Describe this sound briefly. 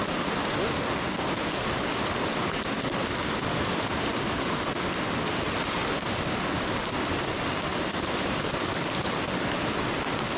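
Steady rain falling, a continuous hiss with scattered drips and small ticks, a few sharper ones standing out.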